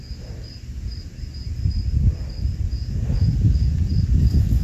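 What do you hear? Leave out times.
A cricket chirping in a steady, even run of high chirps.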